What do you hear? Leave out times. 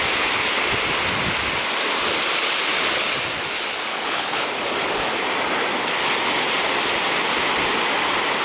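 Ocean surf breaking and washing up a sandy shore in a steady wash of noise, with wind buffeting the microphone in low rumbles.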